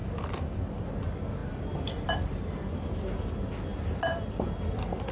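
Bowls and dishes clinking as they are handled on a counter: a couple of sharp, briefly ringing clinks about one and a half seconds in, and a louder one a couple of seconds later.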